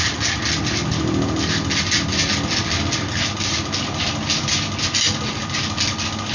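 Hands rubbing briskly up and down bare skin in a traditional Javanese massage of the forearm, a quick run of soft hissing friction strokes, several a second.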